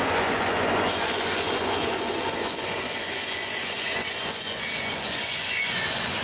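Freight train's open-top hopper cars rolling past close by: a steady rumble of steel wheels on rail, with thin high-pitched wheel squeal above it.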